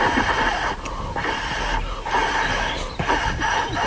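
A person breathing out in several breathy puffs of air, roughly one a second.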